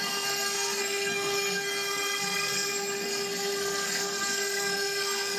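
CNC router spindle whining at a steady pitch while its engraving bit mills a relief into a wooden board, with a rough, uneven cutting noise underneath.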